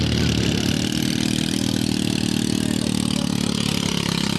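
Quad bike (ATV) engine running steadily at idle close by, a rapid even putter.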